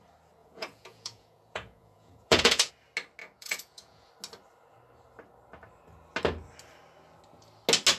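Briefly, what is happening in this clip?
Metal engine parts and hand tools being handled: irregular clicks and knocks.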